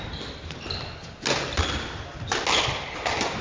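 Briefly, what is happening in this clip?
Squash rally: the rubber ball strikes rackets and the court walls in a quick, irregular run of sharp smacks, with short high squeaks of court shoes on the wooden floor between the shots.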